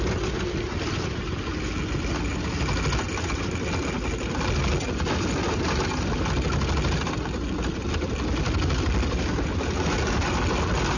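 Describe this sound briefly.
Jiang Dong 196cc single-cylinder Honda-clone go-kart engine running loudly as the kart is driven.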